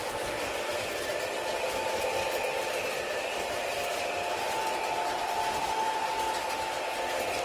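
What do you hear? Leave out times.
O gauge model trains running on a three-rail layout: a steady electric motor whine, with the rolling noise of the wheels on the track.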